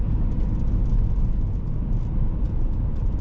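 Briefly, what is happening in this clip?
A car being driven along a road, heard as a steady low rumble, with a few faint ticks here and there.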